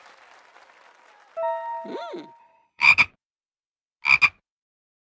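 Frog croaking twice, each croak a quick two-part "rib-bit", about three and four and a half seconds in. Shortly before the first croak there is a brief pitched sound with a swooping glide.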